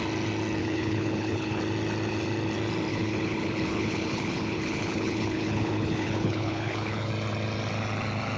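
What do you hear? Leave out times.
Pompong motorboat engine running hard and steady under way, with the wake rushing along the hull.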